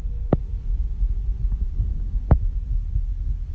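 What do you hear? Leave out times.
Passenger train running along the track, heard from inside the carriage.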